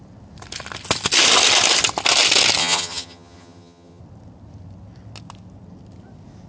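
A loud, close crackling and crunching noise that starts about half a second in and lasts about two and a half seconds, followed by a couple of faint clicks.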